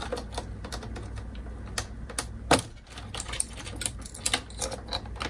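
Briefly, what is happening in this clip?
Irregular light clicks and taps of hands and small tools on metal and plastic parts as a Mid 2007 iMac's logic board is worked loose and lifted out, over a low steady hum.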